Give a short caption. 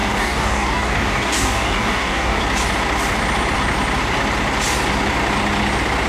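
Freightliner M2 roll-off truck's Mercedes-Benz diesel engine running steadily.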